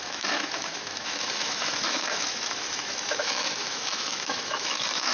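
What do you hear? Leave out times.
Koobideh kabob skewers sizzling over hot charcoal, with irregular crackles and pops.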